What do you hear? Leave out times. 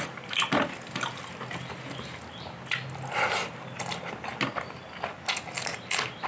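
A person eating rice and chicken curry by hand, chewing with many short, sharp, wet mouth clicks and smacks at an irregular pace.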